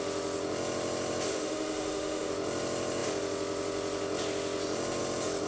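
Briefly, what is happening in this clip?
Small airbrush compressor running with a steady hum, under the hiss of an airbrush spraying paint.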